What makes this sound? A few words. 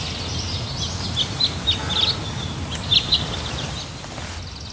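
bird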